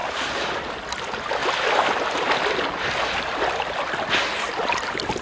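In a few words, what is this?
dog swimming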